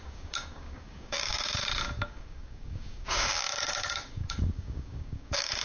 Sound effects > Objects / House appliances
A creaking stool. Wooden Surface creaking.
Wooden, Creak